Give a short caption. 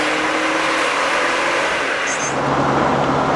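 Engine and road noise heard from inside a moving vehicle as it accelerates.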